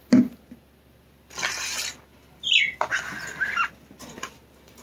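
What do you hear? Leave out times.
Items being handled.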